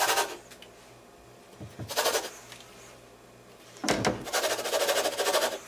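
Metal rim of a small glass pot lid pressed and twisted down through stacked yufka sheets onto a wooden board to cut out rounds. It scrapes three times: short strokes about a second and two seconds in, then a longer grinding twist of about a second and a half near the end.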